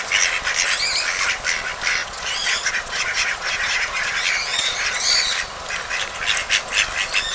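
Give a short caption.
Lop-eared rabbit tugging at and chewing dry straw.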